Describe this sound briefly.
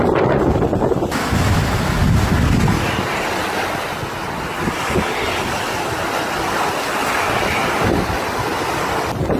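Wind buffeting the microphone over waves breaking on a sandy shore, the wind gusting unevenly throughout.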